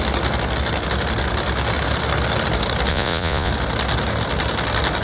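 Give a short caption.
Large race-car engines idling steadily and loudly, a low, uneven running with no revving.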